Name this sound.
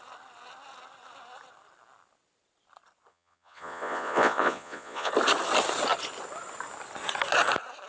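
gear handling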